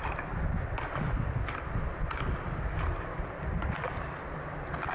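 Hoe blade chopping into soil and weeds in repeated strokes, about one knock a second.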